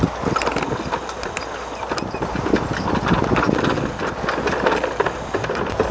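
A team of two Morgan horses walking on packed dirt, pulling a restored Mitchell wagon: irregular clip-clop of hoofbeats mixed with sharp knocks and rattles.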